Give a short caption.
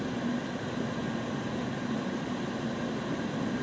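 Electric kettle coming to the boil: a steady rushing rumble of water starting to boil. Under it is the steady hum of the power station's cooling fans, running under the kettle's heavy load.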